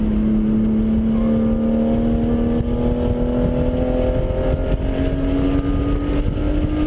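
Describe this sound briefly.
BMW E36's engine heard from inside the cabin under hard acceleration on a race track, its pitch climbing in long sweeps that break off and restart lower several times, over steady wind and road noise.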